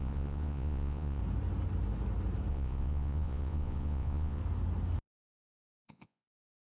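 Low rumble of a bus engine and road noise heard inside the passenger cabin. It cuts off abruptly about four and a half seconds in, and two brief clicks follow a second later.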